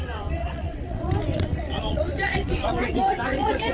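Mixed voices of people chattering and calling out across a football pitch, with one sharp knock about one and a half seconds in, over a steady low rumble.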